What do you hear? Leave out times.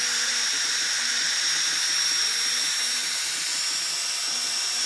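Electric heat gun switched on.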